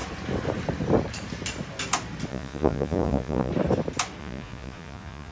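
Honda CG125's single-cylinder four-stroke engine running, its sound rising and falling unevenly, with a few sharp clicks about every two seconds.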